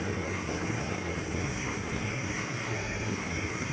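Jet airliner engines running in flight: a steady, dense rumble with an even high whine at two pitches on top.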